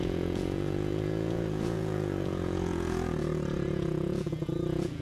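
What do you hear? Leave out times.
Trail motorcycle engine with an aftermarket Norifumi exhaust, ridden along a dirt trail, its revs rising and falling with the throttle.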